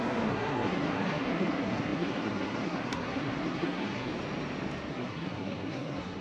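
Steady rumble of passing road traffic, swelling slightly and then easing off after the middle.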